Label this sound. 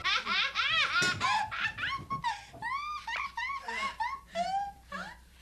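woman laughing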